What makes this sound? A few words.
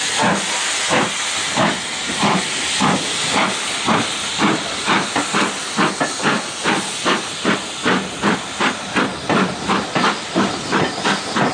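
steam locomotive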